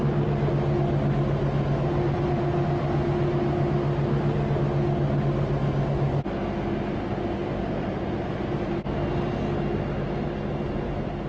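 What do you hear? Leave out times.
Electric machinery of a tobacco-cutting line, with conveyor and gear motors, running with a steady hum.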